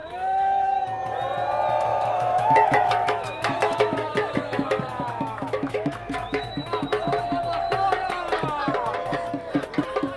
Salvador, Bahia, Brazil - Marijuana March
In the middle of an extremely peaceful legalise marijuana march in Salvador, Brazil.